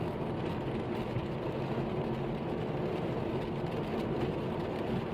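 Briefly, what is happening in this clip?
Steady cabin noise of a car driving on a wet road: the engine and tyres running evenly.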